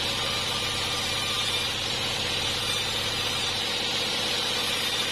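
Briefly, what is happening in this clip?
Sawmill band saw running steadily and ripping cananga (ylang-ylang) wood into narrow beams: a continuous machine hum with an even, unbroken cutting noise.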